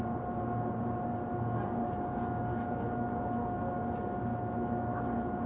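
Interior ambience of a Tobu Urban Park Line electric commuter train: a steady low rumble with a constant mid-pitched hum.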